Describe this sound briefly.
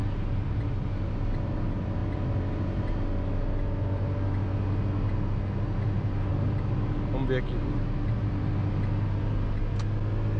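Ford Ka's 1.0-litre three-cylinder engine heard from inside the cabin, running hard at high revs under acceleration, over steady road and tyre noise.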